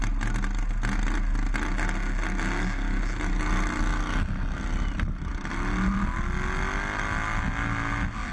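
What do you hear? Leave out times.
Modified garden tractor's engine running at high revs through open twin stacks while it pulls a weight sled.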